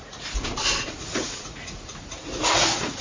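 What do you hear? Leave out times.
Handling noises.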